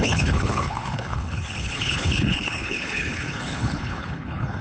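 SkyRC SR5 1/4-scale electric RC dirt bike running across the dirt at a distance, its motor giving a thin high whine that fades out about three and a half seconds in. Wind buffets the microphone, heaviest in the first second.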